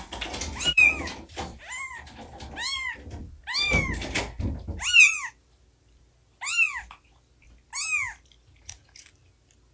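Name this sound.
kitten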